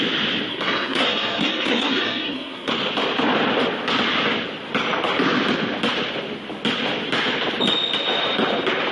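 Basketball dribbled on a hardwood gym floor: a run of irregular bounces, echoing in the large hall. High-pitched sneaker squeaks on the wood come in from about two-thirds of the way through.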